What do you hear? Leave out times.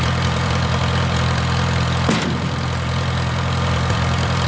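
An engine running steadily at a near-constant speed.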